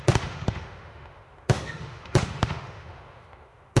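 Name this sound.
fireworks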